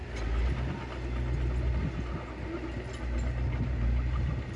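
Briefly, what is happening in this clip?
Small crawler bulldozer's diesel engine running under load as it pushes soil.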